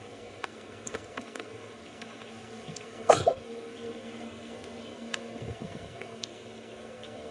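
A person sipping milk tea through a plastic straw from a gallon bottle: faint scattered clicks, with one short, loud throat sound about three seconds in. A steady electric-fan hum runs underneath.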